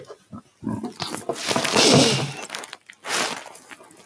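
A man's long, breathy, wordless vocal sound lasting about two seconds, followed by a shorter breath.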